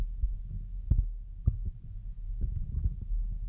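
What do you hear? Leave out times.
Steady low rumble of moving water, heard through an underwater camera housing, with irregular soft knocks and clicks over it.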